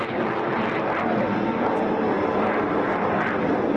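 Jet roar of a CF-18 Hornet's twin General Electric F404 engines in full afterburner as the fighter climbs straight up and away, a steady, even noise.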